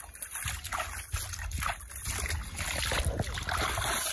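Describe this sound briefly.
Hands swishing and splashing in shallow muddy water, a run of small irregular splashes as the mud is washed off them.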